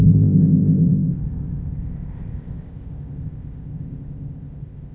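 3.6-litre V6 exhaust with cutouts open just after the catalytic converters, heard from inside the cabin while driving: a loud, deep, steady drone that drops off sharply about a second in to a lower, steady rumble as the throttle is eased.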